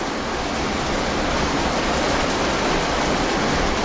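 Steady, loud hiss of background noise. It swells over the first second, then holds even, with no tone, rhythm or clicks in it.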